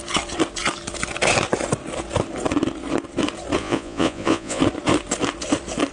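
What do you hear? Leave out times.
Close-up chewing of a crisp, crumbly tartary buckwheat pastry: a steady run of quick, sharp crunches and wet mouth noises.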